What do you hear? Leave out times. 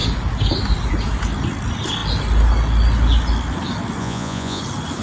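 Birds chirping in many short calls from the roadside trees, over a low rumble.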